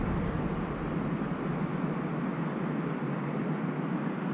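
Steady rushing of flowing river water, an even hiss with no separate splashes.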